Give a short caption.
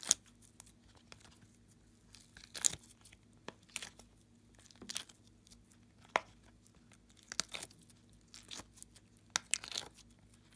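Soft slime and clay being pressed and peeled out of a silicone mould: irregular short sticky pops and crackles, sometimes in quick clusters, with gaps between.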